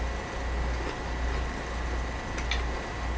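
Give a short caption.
A low hum that pulses in a steady, even rhythm, with a few faint, sharp clicks of chopsticks against a stainless steel bowl of noodles.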